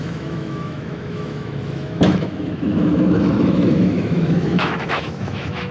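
Heavy road-works machinery running steadily, with a sharp knock about two seconds in and the sound swelling for a couple of seconds after. Several clicks and knocks near the end from the phone being handled and its lens covered.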